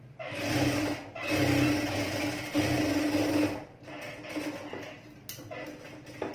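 Electric sewing machine stitching in three short runs in the first four seconds, each with a steady motor hum. Then a few scattered light clicks and knocks.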